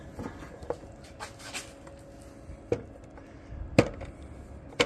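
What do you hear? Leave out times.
Scattered clicks and knocks of hard plastic as the Prius's air box housing and surrounding engine-bay parts are handled and fitted by hand.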